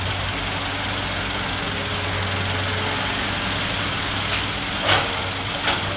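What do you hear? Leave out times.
Komatsu PC200 excavator's diesel engine running steadily, with a few sharp knocks from the work.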